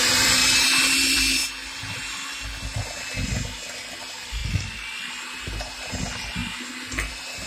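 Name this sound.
hand mixer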